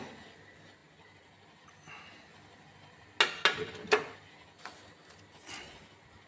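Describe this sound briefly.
Ceramic plates and a bowl clinking and knocking as they are taken off a metal oven rack and set down on the oven's open glass door.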